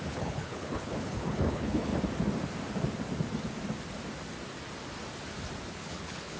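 Heavy rain falling steadily, with a rolling rumble of thunder that is loudest from about one and a half to three and a half seconds in before settling back under the rain.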